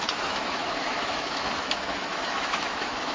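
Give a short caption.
Model train running along its track: a steady whir and rattle of motor and wheels on the rails.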